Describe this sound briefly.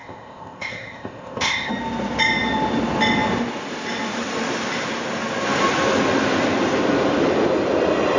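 Amtrak GE Genesis diesel locomotive approaching, its bell ringing in a steady rhythm over the rumble of the train.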